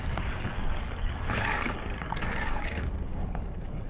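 Die-cast Hot Wheels car rolling along plastic Hot Wheels track: a quiet rolling rumble with a few light clicks.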